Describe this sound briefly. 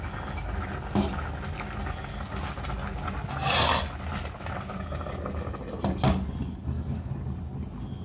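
Soup simmering in a stainless steel pot on a gas stove, a steady hiss, with a few metallic clinks and clatters of the pot's glass lid and a plate as cut vegetables are tipped in.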